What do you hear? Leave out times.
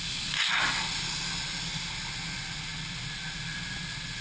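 Steady hiss of high-pressure water spray in a touchless automatic car wash, heard from a camera on the car's roof.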